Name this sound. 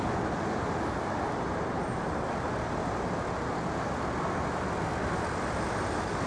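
traffic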